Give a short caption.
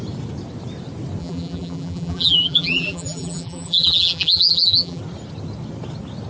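European robin singing.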